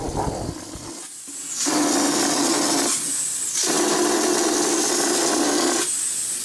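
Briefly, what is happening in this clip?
Harbor Freight hopper texture sprayer driven by compressed air, spraying concrete.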